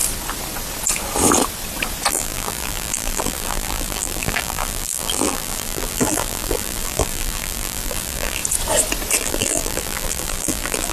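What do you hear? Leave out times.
Close-miked mouth sounds of a woman biting and chewing whole peeled boiled eggs soaked in broth: soft wet chewing with irregular short sharp clicks and smacks.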